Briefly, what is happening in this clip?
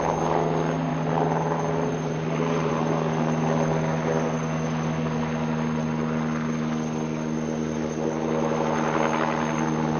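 Eurocopter Tigre attack helicopter flying its display: the rotor drone and a high turbine whine from its twin turboshaft engines.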